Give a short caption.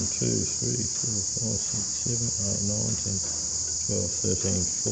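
A steady, high-pitched insect chorus that does not let up, with a man's low voice muttering at times underneath it.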